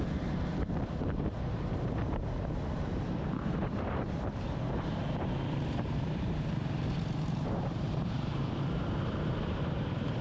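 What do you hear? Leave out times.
Motorcycle engines running, a steady rumble with wind buffeting the microphone.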